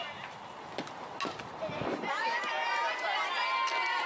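A sharp knock from the softball pitch at home plate about one and a half seconds in, just after a fainter click. It is followed by several high voices shouting and cheering together.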